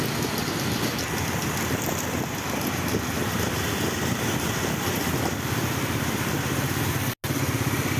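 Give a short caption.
Dense street traffic.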